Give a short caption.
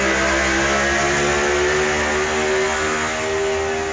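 Engine of a pulling vehicle run hard down the track against a weight-transfer sled.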